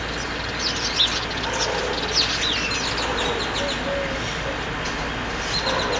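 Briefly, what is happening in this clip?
Birds chirping and calling: many short, high calls, often in quick series, with a few lower calls scattered through.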